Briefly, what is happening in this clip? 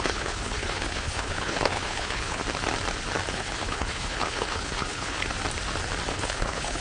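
Steady rainfall: a dense hiss full of small drop ticks over a constant low rumble.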